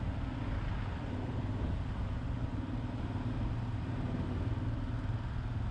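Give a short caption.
Royal Enfield Himalayan's 411cc single-cylinder engine running steadily under way, its pitch rising and falling a little with the throttle.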